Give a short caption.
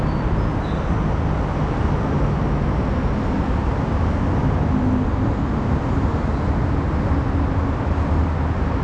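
Steady city traffic noise, a constant low rumble of road vehicles.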